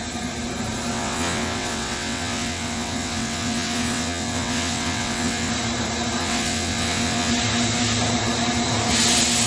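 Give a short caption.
Thermoforming machine running, a steady hum under an even hiss.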